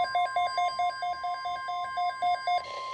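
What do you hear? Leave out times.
NOAA Weather Radio receivers going off with an emergency alert for a Winter Storm Watch.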